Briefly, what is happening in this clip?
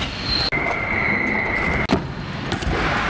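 Scooter wheels rolling over skatepark ramps and floor.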